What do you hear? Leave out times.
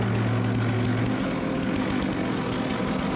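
Stihl 661C two-stroke chainsaw bucking logs.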